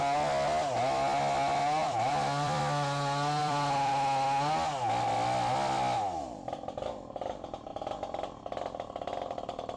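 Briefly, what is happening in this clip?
Yamamax MS 5800 two-stroke chainsaw cutting into the trunk of a large durian tree at full throttle, its pitch rising and falling as the chain bites.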